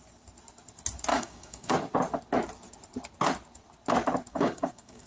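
Plastic tip of an HP stylus pen tapping on a laptop's glass touchscreen: about eight short, irregularly spaced taps and clicks.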